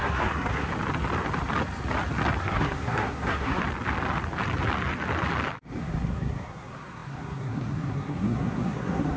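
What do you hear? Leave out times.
Wind buffeting a phone microphone on a moving motorcycle, a dense rushing rumble with the motorcycle's engine running underneath.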